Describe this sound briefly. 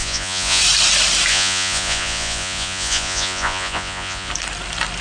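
Battered shrimp deep-frying in hot oil at about 170 °C, a steady sizzle with scattered crackling pops.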